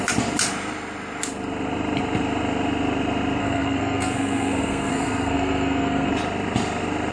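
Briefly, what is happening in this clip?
Respironics EverGo portable oxygen concentrator's compressor running with a steady hum that dips and swells slowly.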